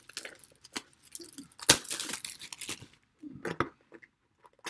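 Panini Obsidian basketball card box being torn open and handled by hand: tearing and crinkling of its cardboard and wrapping, with sharp clicks and a loud snap about two seconds in. It goes quieter near the end.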